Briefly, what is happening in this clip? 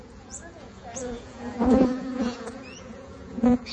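Swarm of honeybees buzzing around their cluster on a brick wall.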